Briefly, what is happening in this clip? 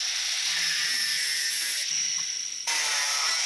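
Angle grinder with an abrasive cut-off wheel cutting through a steel bar.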